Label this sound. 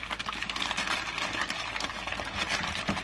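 paper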